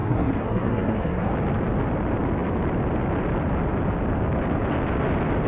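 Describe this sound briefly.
Loud, steady rumble of wind buffeting the microphone and road noise from a vehicle moving along a dirt road.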